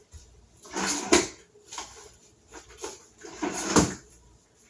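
Household handling noise: two short bursts of rustling, each ending in a sharp knock, one about a second in and one near four seconds in.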